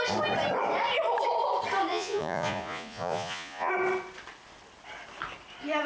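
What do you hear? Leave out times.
Eight-week-old Barbet puppies barking and yipping in play, mixed with children's squeals and laughter, in several loud bursts.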